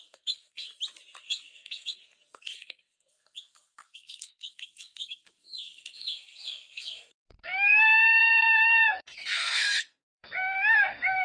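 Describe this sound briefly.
A chick cheeping in rapid, high, short peeps.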